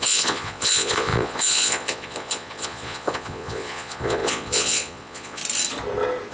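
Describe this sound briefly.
A hand tap cutting 5/16-18 threads into a small engine's exhaust bolt hole, lubricated with cutting oil.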